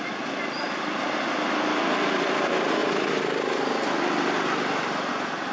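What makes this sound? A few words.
traffic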